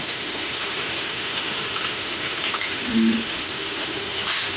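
Food sizzling in a frying pan as it is stirred with a spatula, with a few sharp clicks of the spatula against the pan.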